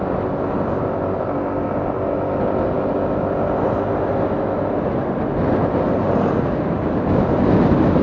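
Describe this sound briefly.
Yamaha 155cc scooter engine idling in traffic at a stop.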